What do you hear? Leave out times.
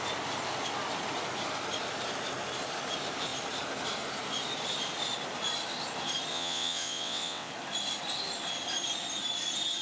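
NS 920 4x4 combine harvester running close by, its engine and machinery a loud, steady, dense noise.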